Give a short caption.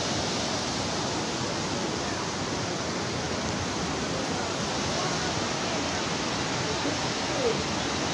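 Steady rushing of muddy floodwater flowing across flooded fields.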